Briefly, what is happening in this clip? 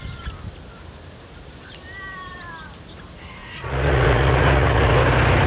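Birds calling over a quiet background.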